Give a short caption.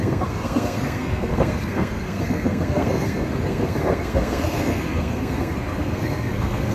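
Double-stack intermodal well cars rolling past on the rails: a steady rumble with the clickety-clack of steel wheels over the track, swelling louder for a while and easing again as the cars go by.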